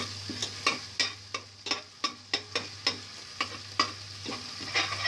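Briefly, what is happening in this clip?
Metal spoon stirring ginger paste frying in oil in a stainless steel pot: a steady sizzle.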